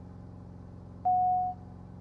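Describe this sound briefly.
Steady drone of a Cirrus SR20's four-cylinder Lycoming engine and propeller in the cockpit.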